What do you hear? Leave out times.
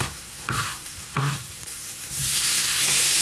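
A knife chopping tomatoes on a wooden cutting board, a few sharp knocks.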